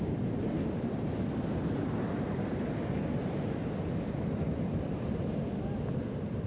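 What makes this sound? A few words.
ocean waves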